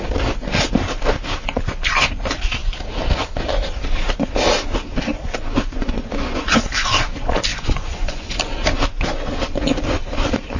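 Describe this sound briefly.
Close-miked chewing of a mouthful of soft, powdery ice: dense, continuous crunching with no pauses.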